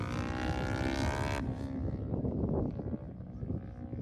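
Sport motorcycle engine revving hard, its note climbing in pitch, then cutting off sharply about one and a half seconds in. It runs lower and rougher for a moment, then settles into a lower note that slowly climbs again as the bike accelerates around the course.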